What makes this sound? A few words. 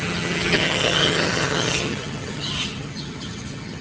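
myna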